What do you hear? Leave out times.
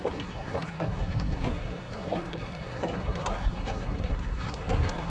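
Lake water lapping and splashing against the hull of an aluminum jon boat under way, over a steady low motor hum.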